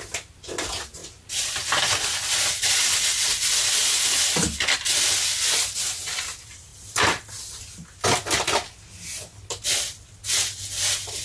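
Plastic bags crinkling and rustling as goods are handled and packed into a cardboard box, with a couple of sharp knocks about seven and eight seconds in.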